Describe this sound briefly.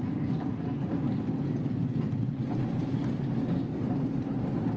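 A quarter-scale miniature railroad train rolling along its track: a steady rumble of wheels on rail, with a few faint clicks.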